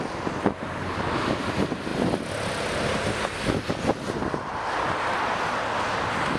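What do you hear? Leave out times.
Cars and a motorcycle of a cycling race convoy driving past on a road: a steady wash of engine and tyre noise.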